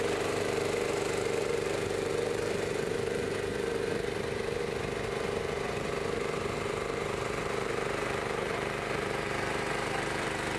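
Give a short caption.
Small outboard motor on a bamboo raft running at a steady speed, an even engine hum throughout.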